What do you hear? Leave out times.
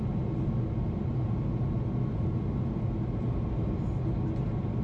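Steady cabin noise inside a Boeing 777-300ER beside the wing: the GE90 turbofans' deep hum mixed with the rush of airflow over the fuselage, with a faint steady tone above it.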